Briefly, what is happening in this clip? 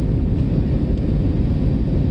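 Steady low rumble of a jet airliner's engines and rushing air heard inside the passenger cabin while the plane climbs after takeoff.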